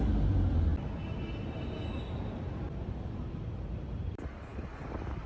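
Low engine rumble from inside a moving jeepney, cutting off about half a second in to the steady noise of street traffic, which changes again near the end.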